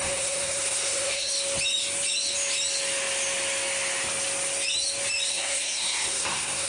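Vacuum cleaner running steadily, a constant whine over a strong airflow hiss, as its floor nozzle is pushed back and forth over carpet.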